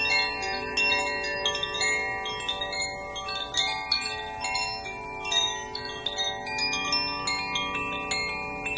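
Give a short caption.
Wind chimes jingling without a break, with many high metal tones struck in quick clusters and ringing over one another.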